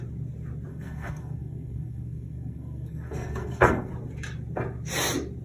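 Wire strippers working insulation off a thin reed-switch lead: a few light clicks and short scrapes, the sharpest click about four seconds in, over a low steady hum.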